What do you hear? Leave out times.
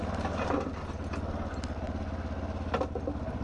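Kawasaki KLE 500's parallel-twin engine running steadily at low revs as the bike rides down a rough trail, with scattered knocks and clatter from the bike over the bumpy ground.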